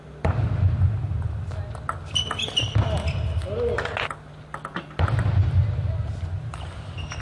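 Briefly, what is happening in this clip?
Table tennis rallies: the plastic ball clicking sharply off the paddles and table in quick runs of strikes. After each of the first two rallies comes a player's loud shout.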